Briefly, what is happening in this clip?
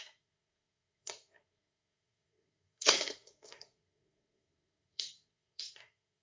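Wooden toy pieces being handled with wooden tweezers and dropped into a plastic basket: clusters of sharp wooden clacks and clicks, separated by pauses.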